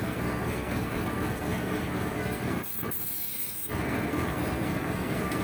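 Two short hisses of an aerosol spray can, about two and a half seconds in and again near the end, sprayed onto a new clutch pressure plate and release bearing. A steady low motor rumble runs underneath the rest of the time.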